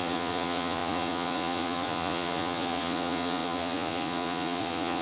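Carbide-tipped bandsaw blade of a Cosen CNC-430 bandsaw cutting through an 8-inch round bar of 304 stainless steel. It makes a steady machine noise with a few constant tones running through it.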